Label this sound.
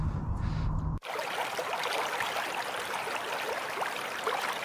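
water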